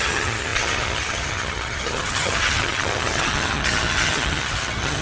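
Ice hockey rink play heard from a helmet camera: skate blades scraping the ice and a low wind rumble on the microphone, with a few sharp knocks scattered through.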